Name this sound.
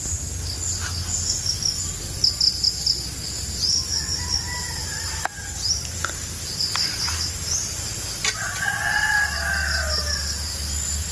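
rooster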